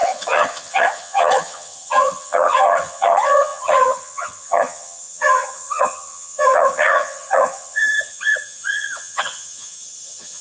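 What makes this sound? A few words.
dogs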